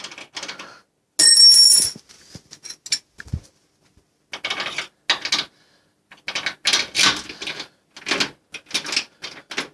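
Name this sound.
clicking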